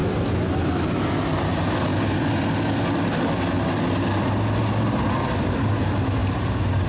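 A field of dirt-track modified race cars lapping the oval, their V8 engines a steady, continuous drone.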